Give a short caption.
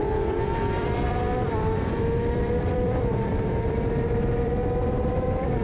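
Sport motorcycle engine at speed under heavy wind rush.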